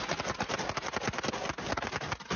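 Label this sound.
firecrackers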